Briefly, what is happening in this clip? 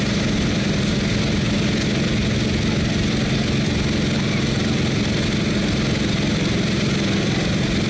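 A steady low mechanical hum, like an engine running.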